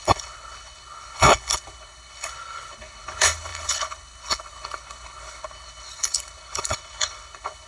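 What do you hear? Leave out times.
Sliding-blade paper trimmer cutting through planner pages.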